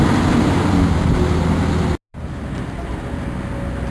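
Miniature railway locomotive's engine running close by, a steady low hum, cut off suddenly about two seconds in; after that, quieter open-air background noise.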